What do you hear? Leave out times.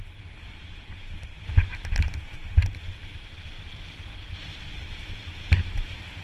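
Mountain bike rolling fast over a leaf-covered dirt trail: tyres rumbling and hissing through dry leaves, with a dozen or so sharp knocks and rattles as the bike hits roots and bumps.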